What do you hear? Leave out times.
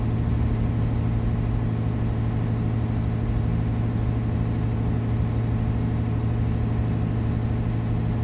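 Ship's engine running with a steady low drone that holds the same pitch and level throughout.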